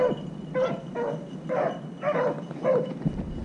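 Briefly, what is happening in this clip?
Beagles baying on a rabbit chase.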